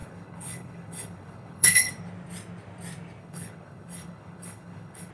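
Large tailoring scissors cutting through thick printed fabric in even snips, about two a second. One sharp, ringing clink about one and a half seconds in.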